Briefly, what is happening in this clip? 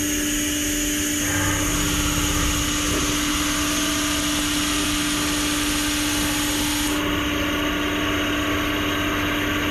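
Kennametal DFSP indexable drill cutting 6AL-4V titanium in a CNC machining centre, spindle turning at 970 rpm under flood coolant.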